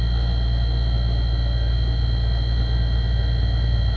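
Steady low electrical hum with a few faint, constant high-pitched tones over it, unchanging throughout.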